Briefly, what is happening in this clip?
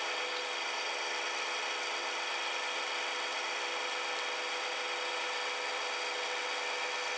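Hydraulic press's motor and pump running with a steady, even hum as the ram slowly presses down on a plastic Tic Tac box.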